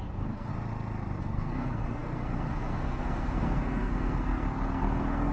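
Motorcycle riding at speed on a highway, with wind noise on the microphone over the engine. A short horn toot comes at the very start, and the engine note climbs slowly in the second half.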